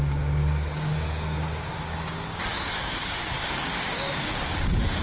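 A vehicle engine hums steadily and low. About two seconds in, it gives way abruptly to a loud rushing hiss of tyres and air as a bunch of racing bicycles sweeps past close by.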